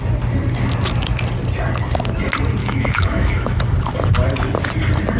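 Close-up ASMR eating into a phone's microphone: a girl biting and chewing, with irregular sharp crunches and mouth clicks, a couple of louder ones around the middle.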